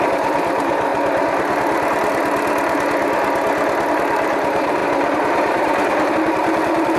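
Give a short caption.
Minitractor engine running steadily under load as it tows a homemade drag over rough ground.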